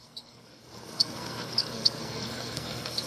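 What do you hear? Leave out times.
Mr. Christmas toy train locomotive running along its track: a small motor whirring.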